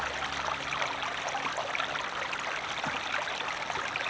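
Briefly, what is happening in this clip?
Shallow forest stream running over stones: a steady rush and trickle of flowing water.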